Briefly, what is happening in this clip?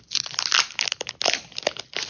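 Foil Pokémon TCG booster pack being torn open and crinkled by hand: crackling tears in several bursts.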